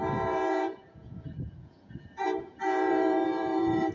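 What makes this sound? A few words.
train horn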